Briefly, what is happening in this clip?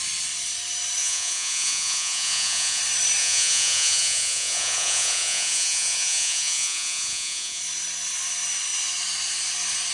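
ALIGN T-Rex 500 Pro DFC electric RC helicopter in flight: the high steady whine of its brushless motor and drive gears over the rotor noise. Pitch and loudness swell and sweep a few times as it moves about.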